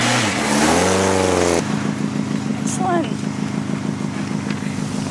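A rally car's engine revving as the car pulls away: the pitch rises, drops once at a gear change about half a second in, then climbs again. About one and a half seconds in it breaks off, and another rally car's engine idles steadily.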